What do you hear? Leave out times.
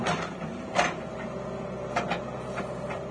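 JCB 3DX backhoe loader's diesel engine running steadily under digging load.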